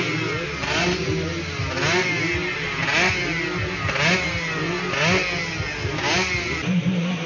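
Two-stroke 125 cc racing motorcycle engine revved in repeated blips, about one a second, its pitch rising sharply and falling back each time.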